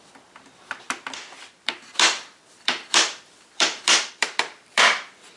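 A small hammer tapping at the corner of a wooden mirror frame: about a dozen sharp, irregular knocks that begin about half a second in and grow louder partway through.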